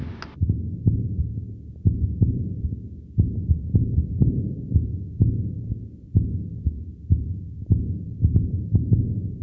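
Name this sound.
pulse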